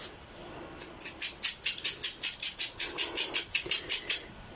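A paintbrush handle taps rapidly against a paint-loaded stick, about six or seven light clicks a second for some three seconds, starting about a second in, flicking paint spatter onto card.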